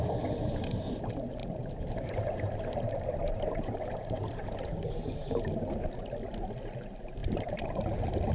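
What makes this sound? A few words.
diver bubbles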